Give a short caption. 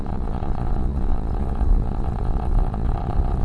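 A car driving along at a steady pace, heard from inside the cabin: a continuous low rumble of engine and tyres on the road.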